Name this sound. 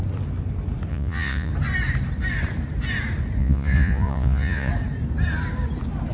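crow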